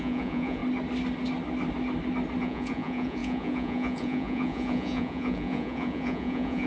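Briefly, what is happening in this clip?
A steady, fast-pulsing machine hum, with a few faint, scattered clicks.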